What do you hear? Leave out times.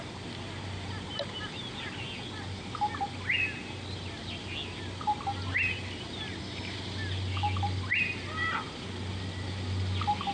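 Bird calls.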